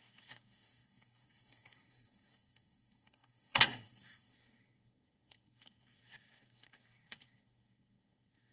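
Plastic clicks and taps from a laptop's keyboard deck being worked free of its base and lifted off, with one loud sharp click about four seconds in and a few lighter clicks later.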